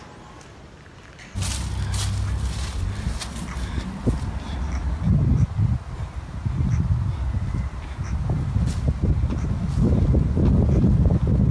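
Wind buffeting and handling noise on a handheld phone microphone while walking, a low uneven rumble with scattered knocks that starts suddenly about one and a half seconds in.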